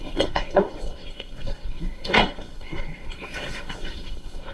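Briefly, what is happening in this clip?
Glass jars and drinking glasses clinking and knocking on a wooden table, with fruit compote poured from a large glass jar into glasses; about ten sharp clinks scattered throughout.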